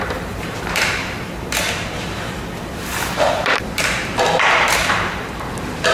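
Scattered light taps, clicks and knocks of pens and crayons being handled and set down on a wooden table. The sharpest is a quick double click about three and a half seconds in.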